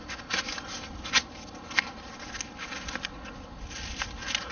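Nylon hatchet sheath being handled: soft fabric rustling with scattered small clicks and scrapes, the sharpest about one and a half seconds in.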